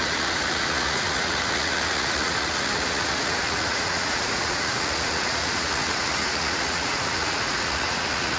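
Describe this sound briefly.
Waterfall and river rapids running over rock: a steady, even rush of water.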